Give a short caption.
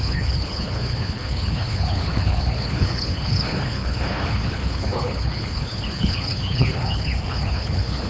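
Outdoor insect chorus: a steady high-pitched shrill.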